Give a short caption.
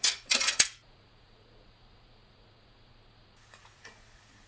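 Socket ratchet clicking and loose metal bolts and parts clinking while an old Enlon 16-inch bandsaw is unbolted, in irregular bursts with short pauses.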